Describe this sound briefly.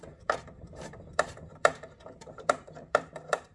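Irregular clicks, taps and knocks of a Torx driver and fingers working on the hard plastic of a xenon headlight housing as the igniter's screws are undone.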